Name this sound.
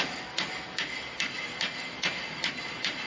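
hammer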